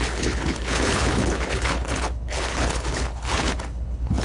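Clear plastic wrapping crinkling and rustling as it is pulled off and handled, in irregular bursts with two short pauses.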